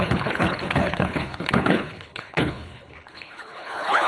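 Tall drums beaten fast with sticks by two drummers, a dense run of strikes that ends on one final hit about two and a half seconds in, followed by quieter crowd noise.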